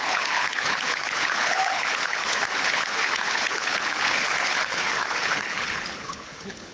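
Large crowd applauding, dense clapping that dies away about five and a half to six and a half seconds in.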